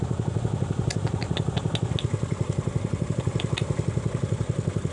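A small engine running steadily with a rapid, even chugging beat, with a few short sharp ticks about one to two seconds in.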